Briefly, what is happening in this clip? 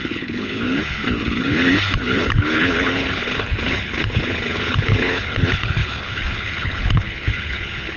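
Dirt bike ridden hard around a motocross track, its engine revving up and down through the gears, with clatter and knocks from the bike over rough dirt.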